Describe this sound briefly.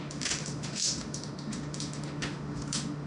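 Small hand tools prying and picking at a phone's metal-and-plastic body: an irregular run of sharp clicks, snaps and scrapes.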